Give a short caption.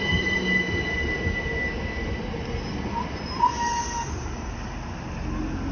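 Southern Class 377 Electrostar electric multiple unit running past while slowing for the station. A whine falls steadily in pitch as it brakes, over a running rumble and a steady high wheel squeal.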